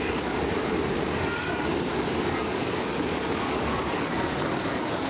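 Model train running along its track, a steady rumble of wheels and motor. Faint voices come through in the first couple of seconds.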